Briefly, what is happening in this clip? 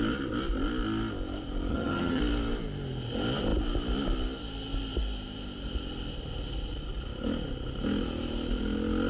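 Honda CRF450 motocross bike's single-cylinder four-stroke engine, revving up and falling back again and again as it is ridden hard, with a heavy low rumble throughout.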